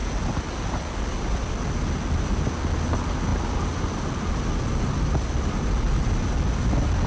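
Jet fighter flying low, its engine a loud steady roar with a thin high whine over it.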